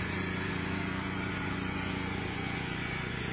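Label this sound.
lawn mower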